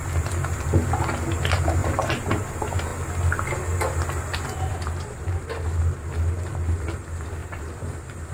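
Thick milk rice pudding (caramel khir) simmering in an aluminium pot: faint, irregular pops of bursting bubbles over a low steady hum.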